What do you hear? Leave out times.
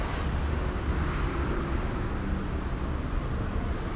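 Steady street traffic, cars passing with a continuous low rumble.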